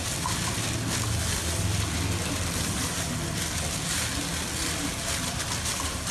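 A plastic bag crinkling and rustling as a bag-covered hand works raw frog meat around in its chili-garlic marinade in a bowl, over a steady low hum.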